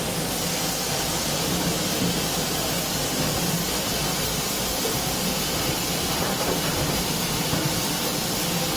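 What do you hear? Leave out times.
Pm36 Pacific steam locomotive being turned on a turntable: a steady hiss of escaping steam over a low mechanical rumble.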